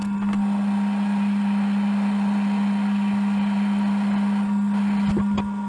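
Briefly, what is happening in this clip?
Hot-air rework station blowing 480 °C air to desolder a MOSFET: a steady motor hum over rushing air.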